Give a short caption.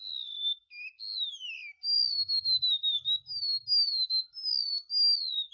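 Golden-bellied gerygone (remetuk laut) singing: high, thin whistled notes that slide downward. A few slow descending whistles come first.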